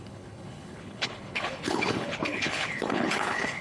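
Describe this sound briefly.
Tennis ball bounced a few times on the clay court before the serve.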